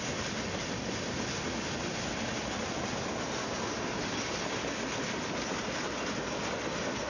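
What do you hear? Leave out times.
CSX freight train cars rolling past close by: a steady, loud noise of steel wheels running on the rails.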